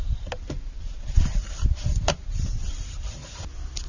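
A new pleated cabin air filter being fitted by hand into its housing: its frame rubs and scrapes against the plastic, with a few sharp clicks and taps, the clearest a little past two seconds in.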